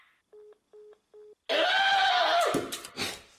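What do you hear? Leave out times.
A sweet potato being smashed against a kitchen countertop.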